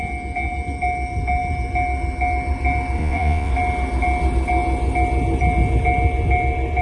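JR Hokkaido H100-series diesel-electric railcar pulling out past the platform, its engine rumbling low and growing a little louder as it gathers speed. Over it, a two-tone warning bell rings steadily about twice a second.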